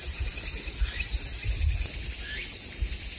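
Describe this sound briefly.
Chorus of summer insects, a steady high-pitched buzz.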